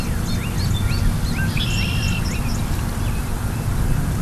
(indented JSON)
{
  "title": "East Bay Park, Traverse City, MI, USA - Water's Edge (East Bay Park)",
  "date": "2014-06-27 17:15:00",
  "description": "Facing East Arm, Grand Traverse Bay. Small waterfowl in the distance; one passes closely. Red-winged blackbird at right, middle-distance. Recorded about three feet from the water, while atop a platform made from wooden pallets. Recorded on a Tuesday following Memorial Day weekend. Stereo mic (Audio-Technica, AT-822), recorded via Sony MD (MZ-NF810).",
  "latitude": "44.76",
  "longitude": "-85.58",
  "altitude": "175",
  "timezone": "America/Detroit"
}